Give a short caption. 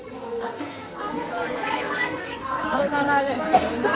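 Several people talking over one another in a lively group.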